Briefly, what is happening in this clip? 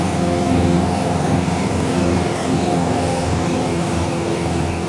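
Piper Warrior's four-cylinder Lycoming O-320 engine and propeller droning steadily in flight, heard inside the cabin.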